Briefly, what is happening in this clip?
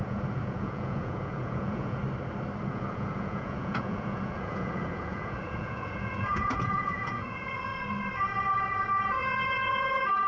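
Steady low drone of a truck under way.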